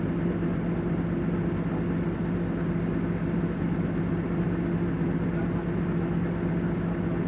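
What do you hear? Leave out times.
Komatsu bulldozer's diesel engine running steadily.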